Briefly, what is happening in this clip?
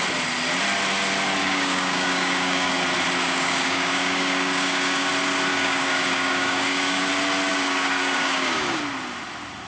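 Truck engine revving hard in a mud-hole tow-strap recovery.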